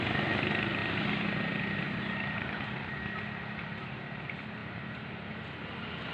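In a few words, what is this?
motorcycle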